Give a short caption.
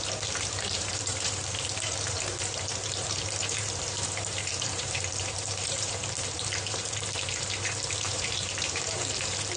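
Chicken pakoda pieces shallow-frying in hot oil in a metal kadhai: a steady crackling sizzle, while a metal spatula turns the pieces.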